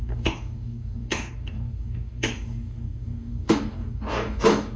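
Scattered light clicks and taps, about seven of them at uneven intervals, from handling a Zippo lighter and a can of lighter fluid, over a steady low hum.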